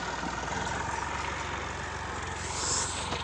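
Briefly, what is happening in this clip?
Tractor's diesel engine running steadily.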